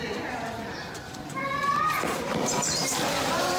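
People's voices, talking and calling out, growing louder from about a second in, with a couple of sharp knocks among them.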